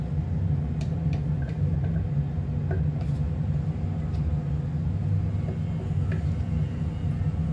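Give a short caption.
Steady low mechanical hum, with a few faint taps and clicks as thick peanut sauce is poured from a blender jar onto noodles in a steel bowl.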